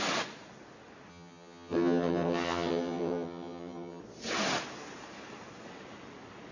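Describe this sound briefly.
Two Funke star rockets (15 g composition each) fired one after another.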